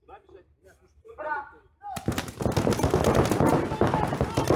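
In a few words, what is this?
paintball marker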